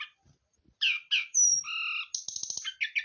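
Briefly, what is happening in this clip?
Brown-chested jungle flycatcher calling: a busy run of short, sharp chirps and twitters.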